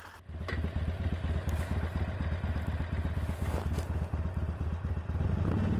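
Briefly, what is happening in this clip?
A 2016 Harley-Davidson Sportster 883 Iron's air-cooled V-twin, running through Cobra slip-on exhaust pipes. It idles with a lumpy, uneven beat.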